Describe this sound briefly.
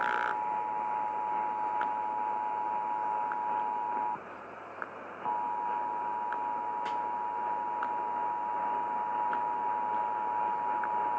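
The Emergency Alert System's two-tone attention signal, a steady pair of close pitches, coming through an AM radio over a bed of static hiss and hum.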